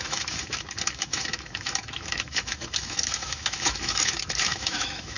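A plastic bag crinkling and rustling in irregular crackles and clicks as a gloved hand works it around a spin-on oil filter to catch the draining oil.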